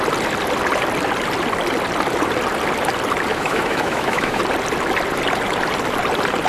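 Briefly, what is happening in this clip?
Shallow river flowing, a steady rushing of water, with light knife taps on a wooden cutting board as radishes and a red onion are sliced.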